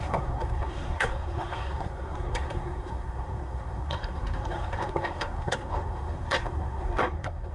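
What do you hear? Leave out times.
Scattered clicks and sharp knocks of a screwdriver tapping and levering against the rocker cover of a VW 1.9 diesel engine.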